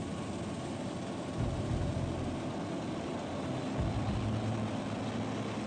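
New Holland CR980 combine harvester running close by while harvesting rapeseed: a loud, steady noise of engine and threshing machinery.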